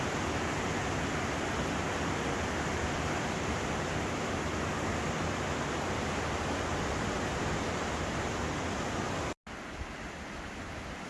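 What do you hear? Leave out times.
Rushing water of a fast mountain river's rapids, a steady even roar.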